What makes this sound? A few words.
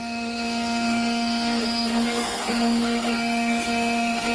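CNC milling machine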